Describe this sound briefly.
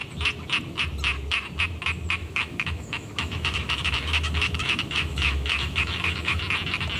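Chorus of rice-paddy frogs calling.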